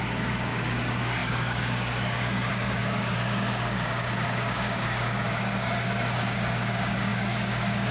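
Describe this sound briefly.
Steady electrical hum with an even hiss from running aquarium equipment, the air pumps and filters of a room of fish tanks.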